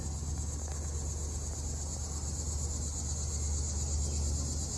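Steady high-pitched chorus of insects, crickets by the sound of it, over a low rumble.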